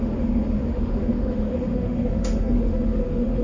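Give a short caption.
A steady low hum at two pitches, one about an octave above the other.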